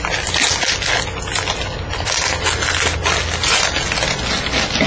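Foil wrapper of a baseball card pack being torn open and crumpled, in uneven bursts of crinkling that die down near the end.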